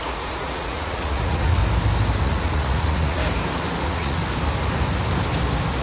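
Steady hiss of falling water spray over a steady high insect drone, with a low rumble coming in about half a second in.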